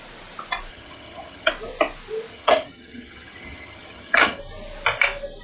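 Plastic retaining clips of an HP Pavilion G7 laptop's bottom cover snapping into place under hand pressure: a handful of short, sharp clicks spread over a few seconds, the loudest two near the end.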